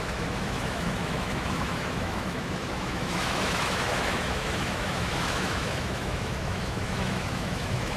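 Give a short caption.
Airbus H145 helicopter flying away into the distance.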